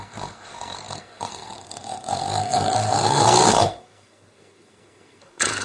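A person snoring, a rough noisy snore that grows steadily louder over about four seconds and then cuts off abruptly. After a short silence, a steady sound starts near the end.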